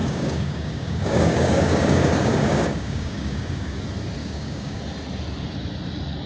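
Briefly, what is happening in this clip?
Steady road rumble and wet-tyre hiss inside a car driving on a rain-soaked road.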